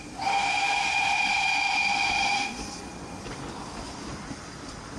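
Steam whistle of GWR 0-4-2 tank locomotive No. 1450 giving one steady blast of about two seconds, starting just after the beginning, then cutting off to a faint steady hiss.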